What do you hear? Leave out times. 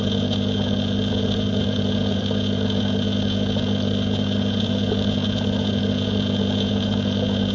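Steady electric hum of a submersible pond pump, heard underwater through a camera housing. It is a constant low drone that does not change.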